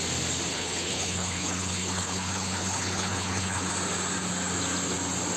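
Concrete mixer truck's diesel engine running steadily as the truck moves slowly along, a constant low hum with no change in pitch.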